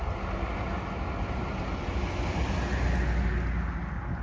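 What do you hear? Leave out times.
Jet airliner engine noise.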